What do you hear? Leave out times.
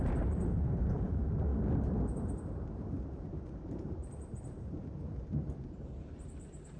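Rolling thunder.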